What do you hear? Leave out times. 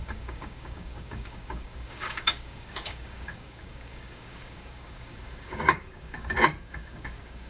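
Handling noise from the turntable platter of a Philco 48-1826 console's record changer being worked and lifted by hand: scattered small clicks, taps and scrapes.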